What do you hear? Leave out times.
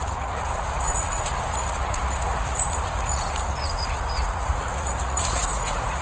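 Several dogs romping together on grass: scuffling paws and bodies in an irregular patter, over a steady low rumble of wind on the microphone.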